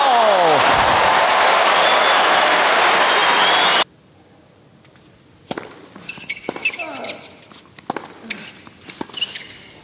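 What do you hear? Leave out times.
Tennis stadium crowd cheering and applauding, with shouts rising out of it, in three loud stretches that each cut off suddenly at an edit. Between them, in quieter stretches, come sharp knocks of a tennis ball bouncing and being struck by rackets.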